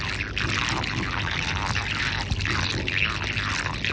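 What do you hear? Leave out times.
Water gurgling and bubbling at the submerged end of a pool vacuum hose as it is primed, air being pushed out of the hose while it fills with water.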